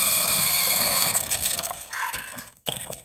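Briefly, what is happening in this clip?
RC car driving, heard from a phone taped to its body: a loud motor whine with road noise that falls and rises in pitch with the throttle. It cuts out briefly a few times as the car eases off or stops.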